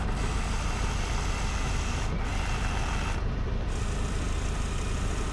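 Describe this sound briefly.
VW New Beetle engine idling steadily, with the electric door mirror's adjusting motor running in short spells and stopping briefly a few times as it is moved about to free it off. The motor had been running a bit slow, which the owner suspects is from water getting in, and has just been sprayed with WD-40.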